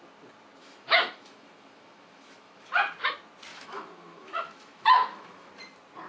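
Puppies barking in short, high yaps as they play through a baby gate. One bark comes about a second in, then a quicker run of half a dozen barks and yips.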